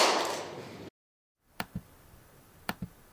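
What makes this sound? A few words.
hand clap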